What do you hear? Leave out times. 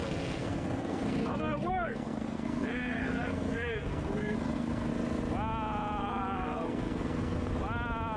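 Dirt bike engine running on the move, its pitch rising and falling through throttle changes, with several short sharp revs, over a low rumble of wind on the microphone.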